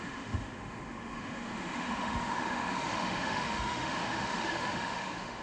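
Emeril Lagasse Power Air Fryer 360 XL's convection fan running steadily while air-frying, a constant rush of air, with a soft low thump about half a second in.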